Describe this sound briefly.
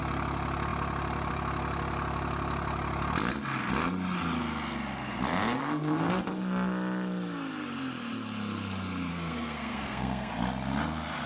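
Dodge Ram's 6.7 Cummins turbo-diesel with a 5-inch exhaust and an upgraded turbo, starting up and idling.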